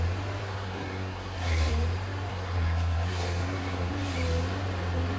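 Neuson Ecotec 242 HVT tracked forest harvester working, its diesel engine running with a steady low hum that shifts in pitch under load. Three short hissing bursts come from the machine about one and a half, three, and four seconds in.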